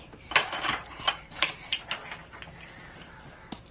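A quick run of sharp clicks and clatters from small plastic toys handled in a toddler's hands, dying down after about two seconds, with one more click near the end.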